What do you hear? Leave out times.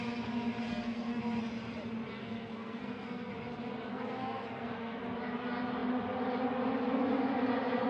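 Race car engines running on the circuit out of sight.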